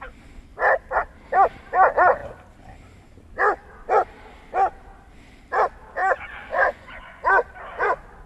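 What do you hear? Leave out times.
Hounds barking in snow: about twenty short, bay-like barks with a rise-and-fall in pitch, coming in irregular clusters of two to four.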